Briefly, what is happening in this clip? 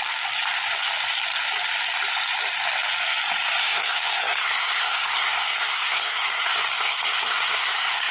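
Pork steaks and onion rings sizzling in hot oil in a pan.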